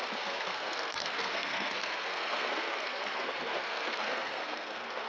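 River water rushing past a moving boat: a steady, even hiss of moving water, with a short knock about a second in.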